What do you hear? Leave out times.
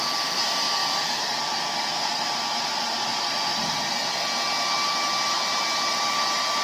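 Handheld hair dryer running steadily, a rush of blown air with a steady thin whine over it.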